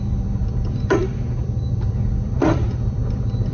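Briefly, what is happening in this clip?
Socket ratchet wrench clicking as it tightens a valve cap on an air compressor pump head.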